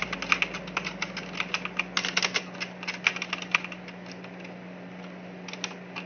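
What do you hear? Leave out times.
Typing on a LEAVEN mechanical keyboard.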